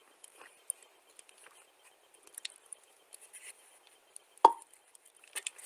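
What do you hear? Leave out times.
Biting and chewing a chunk of dry, pale clay: irregular small crunches and clicks, with several louder bursts of crunching and two sharper knocks.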